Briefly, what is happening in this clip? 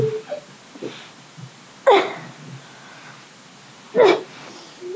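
A brief low hum.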